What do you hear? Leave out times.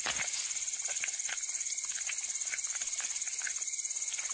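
A steady, high chorus of insects shrilling, with scattered short clicks and rustles.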